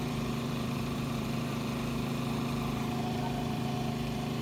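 An engine idling steadily at a food-truck van, a constant low hum that holds the same speed throughout.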